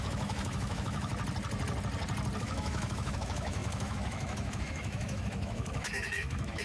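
An engine idling with a fast, uneven low throb, with a few short sharp sounds near the end.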